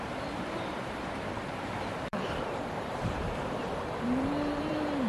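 Shallow river rushing steadily over rapids.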